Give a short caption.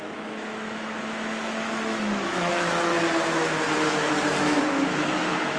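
Several track-day cars running past on a racing circuit one after another, their engines revving up through the gears and dropping in pitch as each goes by, often two at once, with the sound swelling and fading as each car passes.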